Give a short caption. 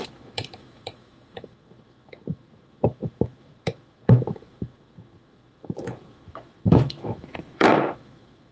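Metal parts of a Seagate ST410800N full-height hard drive being handled during a teardown: scattered clicks, knocks and clinks as the drive body and platter stack are turned over and set down.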